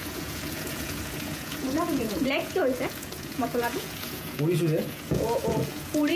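Sliced onions and a ground spice mix frying in hot oil in a metal wok: a steady sizzle, with the spatula clicking and scraping against the pan as it stirs. A person's voice comes in over the frying from about one and a half seconds in.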